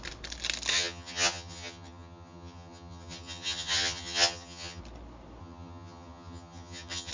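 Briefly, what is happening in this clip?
Foil-wrapped Panini Mosaic trading-card packs being torn open one after another, with wrapper crinkling.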